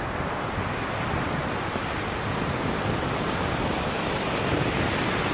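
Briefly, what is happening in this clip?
Ocean surf: low waves breaking and shallow swash washing in and out, recorded at water level so the foamy water runs right past the microphone.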